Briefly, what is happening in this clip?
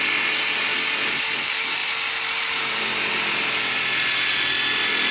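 Corded electric drill spinning a foam polishing pad against a wet plastic headlight lens, running steadily.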